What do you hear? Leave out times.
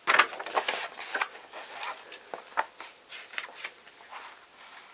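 Paper pages of a printed booklet being turned and handled: irregular rustling and crinkling, coming in scattered bursts with short quieter gaps between.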